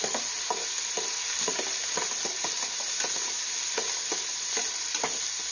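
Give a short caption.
Diced onion, carrot and celery sautéing in olive oil in a stainless steel stockpot, sizzling steadily.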